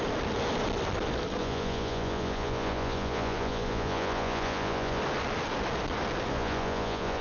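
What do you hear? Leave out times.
Racing quadcopter's electric motors and propellers whining in flight under heavy wind noise.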